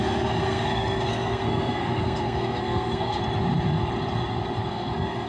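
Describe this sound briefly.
Belarus MTZ-3022 tractor's diesel engine running steadily under load as it pulls an AKSh-7.2 combined tillage unit through dry soil. The sound fades slowly as the tractor draws away.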